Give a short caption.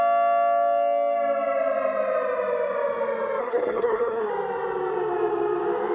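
Civil defense siren sounding the curfew.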